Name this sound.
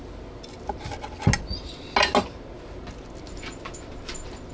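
knife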